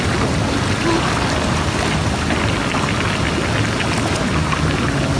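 Rushing, churning water of a lazy river's current, a steady splashing wash.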